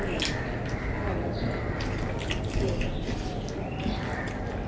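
Soft wet eating sounds: chewing and lip smacks, and fingers squishing rice and curry on a plate, with a sharp click about half a second in.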